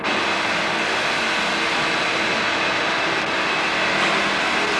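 Steady rushing noise with a few faint steady hums running under it, briefly dipping just after the start.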